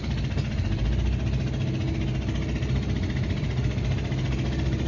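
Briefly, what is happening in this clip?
Fishing boat's inboard engine running steadily at low speed, a deep continuous chug.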